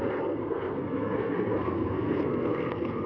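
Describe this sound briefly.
Eurofighter Typhoon's twin EJ200 turbofan engines, a loud, steady jet rumble as the fighter pulls up into a vertical climb.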